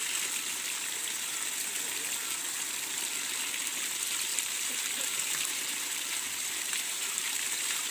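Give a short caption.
Water pouring steadily from two wooden spouts and splashing onto the stones and ground below.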